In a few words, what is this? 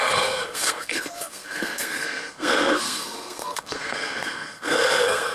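breathing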